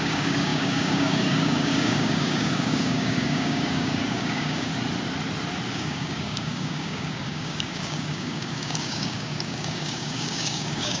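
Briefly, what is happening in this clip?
A steady mechanical hum with a constant low tone, like a running engine, over a noisy background.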